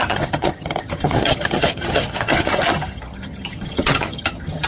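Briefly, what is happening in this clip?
Ratchet clicking in quick irregular runs and metal tools clinking as small 10 mm bolts holding an AC condenser to a radiator are loosened.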